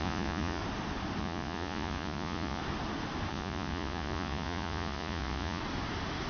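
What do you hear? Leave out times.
Steady rush of falling water from a waterfall and cascading stream.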